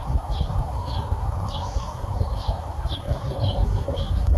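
Small birds chirping, a string of short high calls a few times a second, over a steady low rumble. A few fainter, lower short notes join in during the second half.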